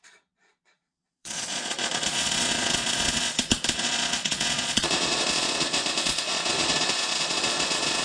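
MIG welder arc crackling steadily while welding thin-walled stainless steel tubing with stainless wire. It starts suddenly about a second in, after a few faint taps, and stops near the end.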